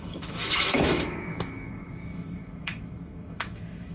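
Clamshell heat press being clamped shut: a loud metal clunk about half a second in as the upper platen locks down, with a short ringing after it, then a couple of light clicks.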